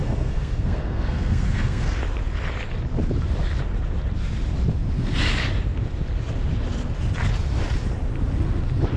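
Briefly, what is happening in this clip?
Wind buffeting the microphone of a skier's camera as he skis downhill, with the hiss of skis scraping through snow on each turn.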